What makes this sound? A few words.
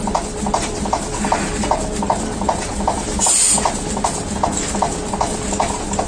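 tile tapping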